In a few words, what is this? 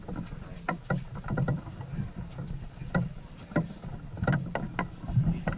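carrying poles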